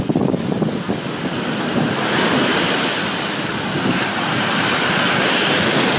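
Sea surf breaking and washing up a sandy beach, with wind buffeting the microphone; it grows a little louder near the end.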